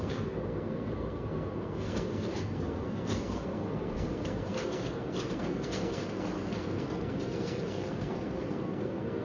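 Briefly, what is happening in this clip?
A clear plastic bag on top of a running Hitachi air purifier crinkles and rustles in many quick crackles as a cat noses and pushes its head into it, over the purifier's steady fan noise.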